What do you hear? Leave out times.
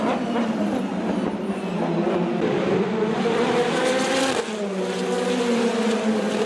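Several open-wheel single-seater race cars' engines running hard as a pack goes by, their notes overlapping and sliding up and down with the revs.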